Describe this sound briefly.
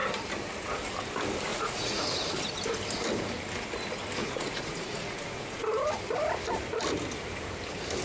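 A golden retriever lapping water from a small tub.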